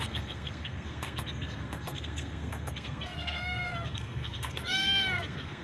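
A hungry stray kitten meowing twice, a drawn-out meow about three seconds in and a louder one about four and a half seconds in, against small birds chirping.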